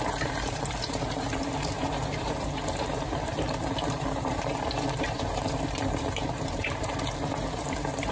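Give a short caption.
Egg-battered tortilla halves frying in hot oil in a pan, a steady sizzle, with occasional light clicks of a metal spoon and fork against the pan as oil is ladled over them and they are turned.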